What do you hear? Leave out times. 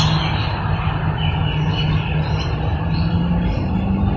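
Outdoor garden ambience: small birds chirping now and then over a steady low rumble.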